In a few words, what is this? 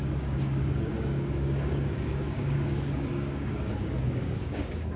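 engine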